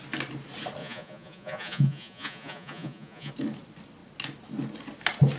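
A sheet of paper being folded and creased by hand: faint, irregular rustling and crackling of the paper, with two soft thumps of hands pressing it flat on the table, about one and a half seconds in and near the end.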